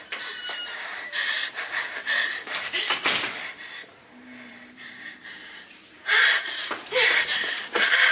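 A young woman panting and gasping for breath in fright, in uneven noisy breaths that grow much louder in the last couple of seconds.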